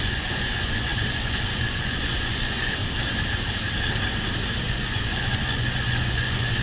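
Steady outdoor background hiss with a constant faint high hum; no distinct event.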